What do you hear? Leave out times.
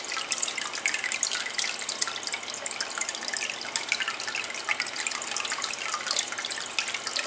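A thin stream of water trickling into a shallow ceramic basin of water: a steady patter of small drips and splashes.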